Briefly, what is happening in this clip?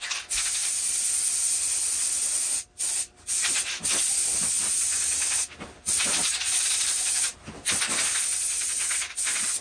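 Masking tape unrolled and pressed down around a wooden base in short, scattered pulls.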